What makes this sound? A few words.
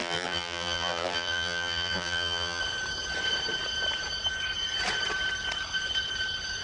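leaf rustling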